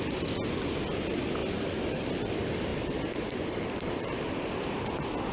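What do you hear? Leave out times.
Ocean surf breaking and washing up a sandy beach, a steady rushing wash, with some wind on the microphone.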